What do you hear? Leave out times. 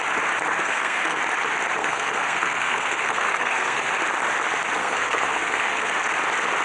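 Theatre audience applauding, a dense, steady clapping that keeps up without a break.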